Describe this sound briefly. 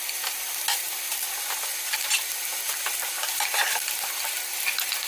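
Chopped onion, green chilli and mushrooms sizzling faintly in hot oil in a nonstick wok, with light scrapes of a wooden spatula pushing them in off a wooden chopping board.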